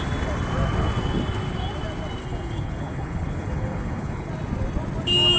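Street traffic: a steady low rumble of motorbikes and auto-rickshaws running and passing on the road, with a brief high tone just before the end.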